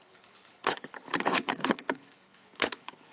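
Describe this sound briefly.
Airsoft electric rifles firing on full auto.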